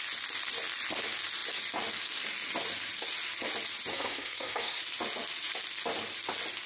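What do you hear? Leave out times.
Onion, garlic, green chilies and grated coconut sizzling in hot oil in a kadai, with a spatula scraping and knocking against the pan at irregular intervals as the mix is stirred.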